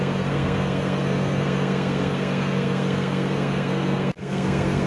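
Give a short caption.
Steady mechanical hum with a strong low drone and several fainter steady tones above it, unchanging in level.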